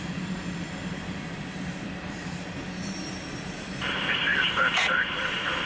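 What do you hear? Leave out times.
Railroad radio scanner chatter.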